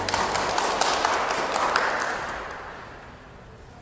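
Congregation clapping in a reverberant church, fading out over about three seconds, as the last of the organ's final chord dies away at the start.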